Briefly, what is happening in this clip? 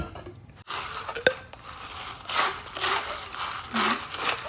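A few soft taps of a spoon at a plastic cup.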